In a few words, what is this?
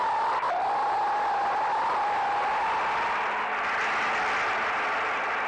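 vehicle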